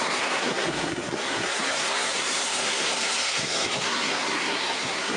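Wind rushing over a microphone held out of a moving train's window, mixed with the steady running noise of the steam-hauled train.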